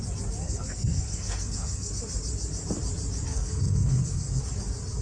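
A steady, high-pitched chorus of insects chirring outdoors. A low thump comes about a second in.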